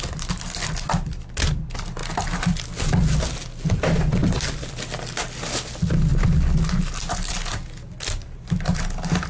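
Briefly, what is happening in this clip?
Plastic shrink-wrap being torn and crumpled off trading-card boxes, with irregular crinkling and dull knocks as the boxes are handled on a table.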